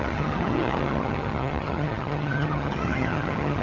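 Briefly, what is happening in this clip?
Low surf washing onto a shallow sandy beach: a steady rushing wash, with wind buffeting the microphone. Faint voices of people on the beach come through now and then.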